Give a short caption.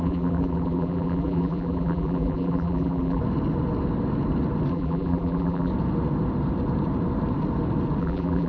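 Steady cabin drone of a jet airliner in flight, heard inside the cabin.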